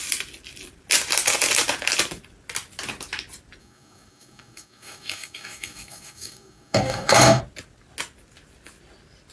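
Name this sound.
plastic packet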